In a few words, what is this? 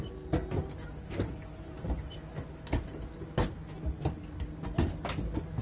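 footsteps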